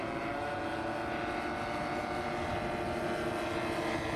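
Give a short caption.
Propeller engines of several large-scale radio-controlled WW2 model aircraft flying in formation, droning together at slightly different pitches.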